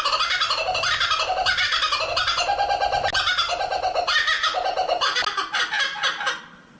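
Laughing kookaburra giving its laughing call: a long run of rapid, repeated notes that fades away near the end.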